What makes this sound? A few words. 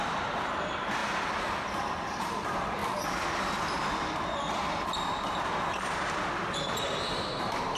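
handball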